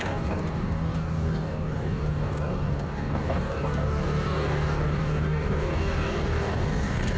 菜園海洋牧場遊客碼頭, Magong City - In the dock
In the dock, Waves and tides, Wind
Zoom H6+Rode NT4
Penghu County, Magong City